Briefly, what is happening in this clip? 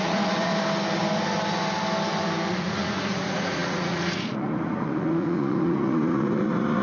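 Several small four-cylinder 1300 cc touring-car engines running hard on a wet track, their pitches rising and falling as the cars pass and change gear.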